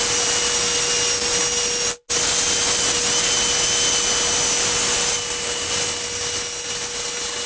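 Electric knife running as its blades cut through 4-inch memory foam: a steady motor hum with a thin high whine over a hiss. It breaks off for a moment about two seconds in, then runs on.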